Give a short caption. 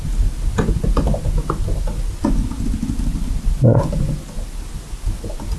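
Computer keyboard keys tapped in short, irregular runs of quiet clicks as a line of code is typed.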